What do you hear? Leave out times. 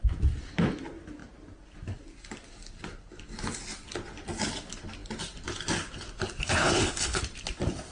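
Flat cardboard package being torn open and handled by hand: cardboard tearing and rustling with scattered taps and knocks.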